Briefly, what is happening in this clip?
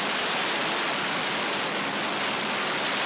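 Personal watercraft engine running, its pitch sliding up and down as it is throttled and passes by, over the hiss of spray.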